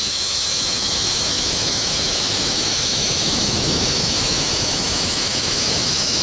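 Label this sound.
steam locomotive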